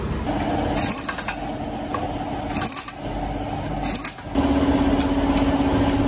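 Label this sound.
motor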